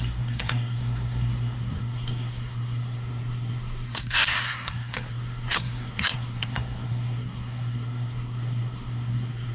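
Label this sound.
rifle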